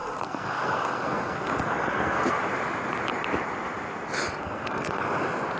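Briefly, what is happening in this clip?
Small sea waves lapping and splashing against the kayak from which the clip is filmed, with short scattered splashes and drips and wind rumbling on the microphone.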